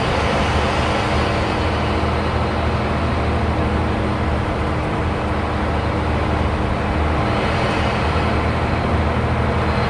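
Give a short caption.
Bus engine and tyre noise heard from inside the cabin while driving, running steadily.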